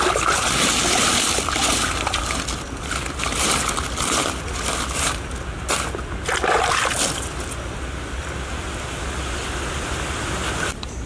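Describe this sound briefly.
Water sloshing and splashing as people wade through a shallow stream.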